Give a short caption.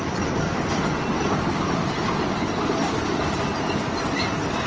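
Loaded MGR coal hopper wagons rolling past with a steady rumble of wheels on rail.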